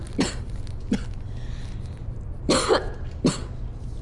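A woman with a cold coughing in short bursts: a few single coughs, a quick double cough near three seconds in, and one more after it.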